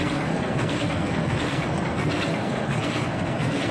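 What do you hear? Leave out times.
Automatic carton box stitching machine running continuously: a steady mechanical din with a regular, repeating clatter from its moving parts.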